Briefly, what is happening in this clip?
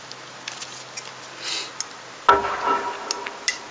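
Thin plastic transparency film crinkling and clicking as a freshly cut stencil is handled and lifted.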